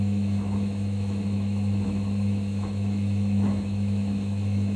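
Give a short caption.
Arçelik 5083 washing machine running on its delicates 30 programme.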